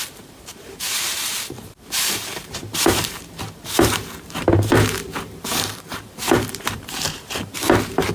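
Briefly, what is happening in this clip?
Hands squeezing and kneading slime: irregular sticky crackles and sharp pops of trapped air bursting, with quiet gaps between.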